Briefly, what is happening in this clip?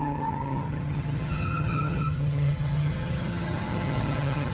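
Pontiac Firebirds launching in a drag race.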